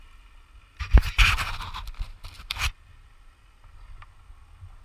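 Close scraping and rustling against the head-mounted camera as the climber moves his rope and gear among the branches, starting about a second in and lasting about two seconds, with a few sharp knocks at the start.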